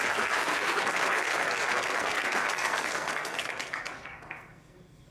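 Audience applauding, a dense clatter of many hands clapping that dies away about four to five seconds in.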